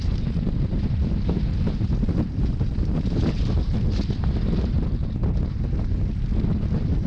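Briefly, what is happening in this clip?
Wind buffeting the microphone of a helmet-mounted camera on a mountain bike descent, a loud, steady low rumble. Short clicks and rattles from the bike rolling over the rough dirt trail are scattered through it.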